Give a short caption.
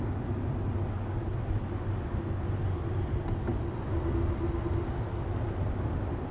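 Street and traffic noise heard from a moving bicycle.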